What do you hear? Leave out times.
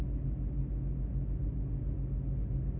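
Truck engine and road noise heard from inside the cab while driving: a steady low drone with a constant engine tone.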